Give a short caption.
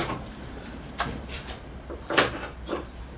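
Upholstery fabric being cut with scissors.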